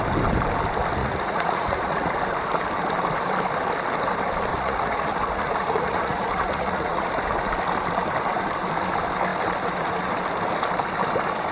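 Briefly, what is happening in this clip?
Small mountain stream pouring over a rock ledge into a pool: a steady rush and splash of falling water.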